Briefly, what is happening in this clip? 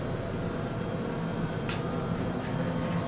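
Snowbird's Peruvian Tunnel conveyor belt running with a steady mechanical drone and hum.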